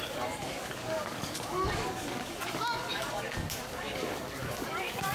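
Voices talking, with a sharp knock about five seconds in.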